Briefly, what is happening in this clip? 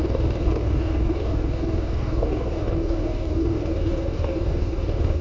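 Vehicle engine running at a steady pace while driving on gravel, heard from a camera mounted on the vehicle, over a constant low rumble of wind and tyres.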